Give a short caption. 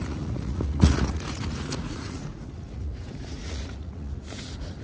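Rustling and scraping of a fabric gear bag being handled, in irregular bursts.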